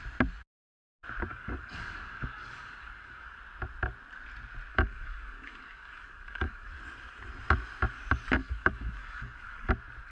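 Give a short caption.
Pickup ice hockey heard from a goalie's mask: skate blades scraping the ice and many sharp clacks of sticks and puck, over a steady background hum.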